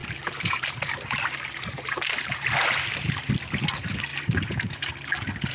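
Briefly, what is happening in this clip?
Water splashing and sloshing in irregular bursts as a hand scoop net is dipped into the bait water in the bottom of a wooden canoe, scooping up live bait fish, with short knocks in between.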